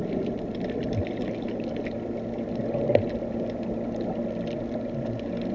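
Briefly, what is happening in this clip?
Underwater sound heard through a GoPro's housing as it lies on the sea floor: a muffled wash of moving water over a steady low hum, with scattered faint clicks.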